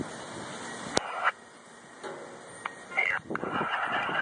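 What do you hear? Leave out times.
Emergency-services radio scanner.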